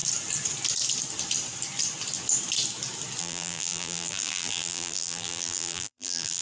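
Batter-soaked bread frying in desi ghee in a nonstick pan on a low flame: a steady sizzle with scattered crackles and pops. The sound cuts out for a moment about six seconds in.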